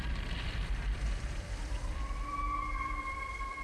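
A long, eerie wailing cry starts about halfway through and is held at a steady pitch over a low rumble; it is the strange cry in the woods that is passed off as just a loon.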